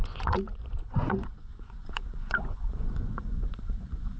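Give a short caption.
Underwater sound picked up by a camera in its housing.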